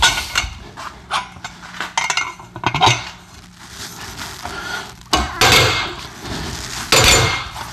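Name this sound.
hub puller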